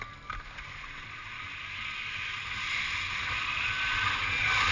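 Skis sliding fast down a plastic-mat water-jump ramp, a rushing hiss of skis on the mat and wind that grows steadily louder as speed builds. A couple of light clicks come about half a second in.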